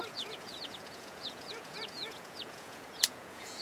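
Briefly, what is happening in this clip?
Chickens chirping: a near-continuous run of short, high chirps.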